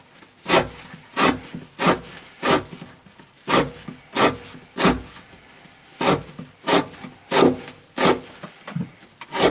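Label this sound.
knife whittling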